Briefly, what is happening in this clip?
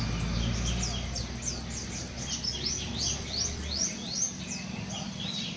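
Small birds chirping.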